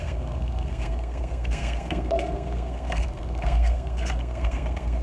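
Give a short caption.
Paper pages and card tags of a handmade junk journal rustling and tapping as they are handled and turned.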